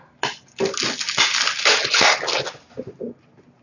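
Hands handling and sorting trading cards: a couple of seconds of rustling, slapping card stock with sharp clicks, the sharpest a little after two seconds in, then a few faint taps.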